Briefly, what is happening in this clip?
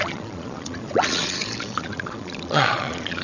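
Pool water lapping and splashing softly around a swimmer, with water running off him as he wipes it from his head.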